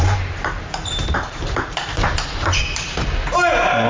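Table tennis rally: the plastic ball clicking sharply off the paddles and the table in an irregular run of quick hits.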